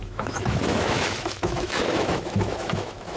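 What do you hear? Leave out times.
Irregular rustling, scraping and knocking as a fabric-covered cardboard panel is handled and pressed against the adhesive-sprayed inside wall of a wooden steamer trunk.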